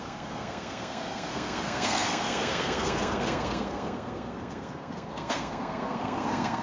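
Road traffic passing along a main road: cars and vans going by, the noise swelling about one and a half seconds in and again near the end, with one short sharp tick in between.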